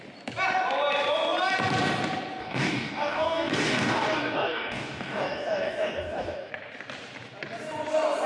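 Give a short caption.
Futsal ball kicked and bouncing on a wooden sports-hall floor.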